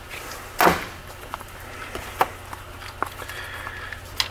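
Hand tools set down on a metal workbench: one sharp clack about a second in as a steel putty knife and plastic spreader are laid down, then a few faint light taps.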